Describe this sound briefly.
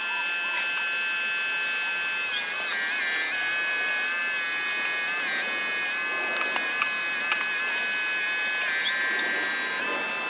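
Hydraulic pump motor of a radio-controlled model excavator whining as the excavator works, its pitch shifting several times as the boom swings and the bucket digs.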